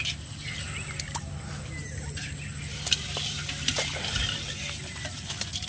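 Live freshwater shrimp flicking and crackling in a metal pot, a dense scatter of small clicks and rustles, with a few sharper taps against the pot about three and four seconds in.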